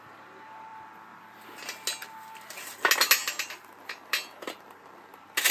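Hard objects clinking and knocking together in irregular clusters of short, sharp clicks, the loudest about three seconds in and again just before the end.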